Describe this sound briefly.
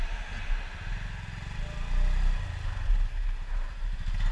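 Motorcycle engine running at low road speed, heard from the rider's helmet camera with wind noise over the microphone.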